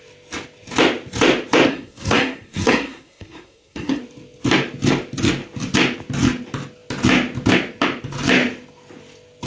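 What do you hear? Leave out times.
Kitchen knife slicing a peeled onion and knocking on a plastic cutting board.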